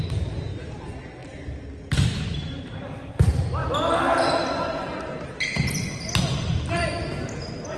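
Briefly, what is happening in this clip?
Volleyball play in an echoing gym: the ball thumps on the hardwood floor several times and is struck with sharp smacks.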